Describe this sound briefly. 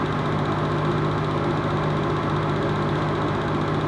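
Film projector running during the transfer of a silent home-movie reel: a steady mechanical whir and drone with a pulsing hum.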